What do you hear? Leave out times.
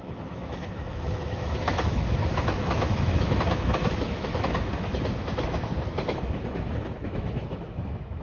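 JR Shikoku 2700 series diesel limited express train passing close by.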